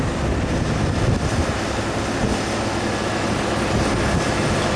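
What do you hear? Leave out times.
Diesel paving machinery running steadily: the engine and working noise of an asphalt paver laying hot asphalt.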